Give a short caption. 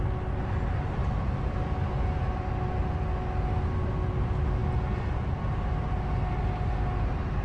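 In-cab noise of a DAF truck driving at road speed: steady diesel engine and tyre rumble with a steady whine.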